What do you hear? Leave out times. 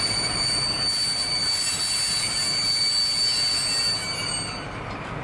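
MÁV class 431 (V43) electric locomotive and its train running into the station.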